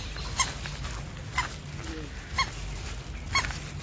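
A bird repeating a short, pitched call about once a second, four times in a row.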